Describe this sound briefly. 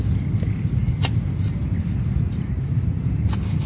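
Open-air rural ambience: a steady low rumble, with a few faint sharp clicks now and then.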